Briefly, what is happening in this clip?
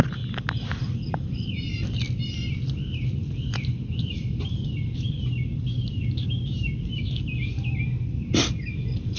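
Outdoor ambience.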